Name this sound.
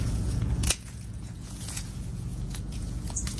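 pruning shears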